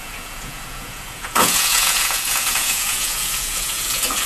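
Raw chicken pieces dropped with a thud into hot oil and fried onions in a steel pot about one and a half seconds in, setting off loud, steady sizzling that continues after a faint sizzle beforehand.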